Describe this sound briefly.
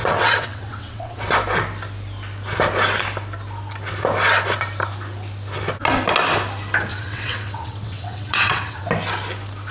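Knife cutting on a chopping board.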